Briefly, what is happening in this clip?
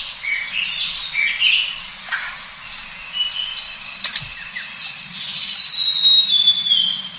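A chorus of several wild birds: many short high chirps and whistled notes overlapping.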